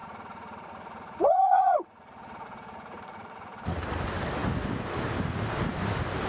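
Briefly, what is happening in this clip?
An ATV riding down a loose rocky mountain trail.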